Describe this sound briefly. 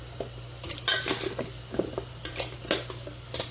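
A metal spoon clanking and scraping against a stainless steel bowl and an aluminium pot as chunks of cut squash are spooned from the bowl into the pot. The clanks come irregularly, some in quick runs of several strikes.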